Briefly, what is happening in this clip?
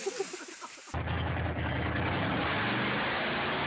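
Lifted pickup mud truck's engine running steadily and loud as it drives up onto another vehicle in a mud pit.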